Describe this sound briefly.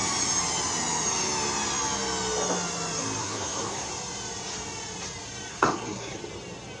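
Centrifugal juicer motor winding down after being switched off.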